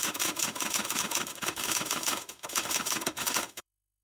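Typewriter keys clacking in a quick, uneven run of strokes, with a short break about two and a half seconds in; the typing stops suddenly just before the end.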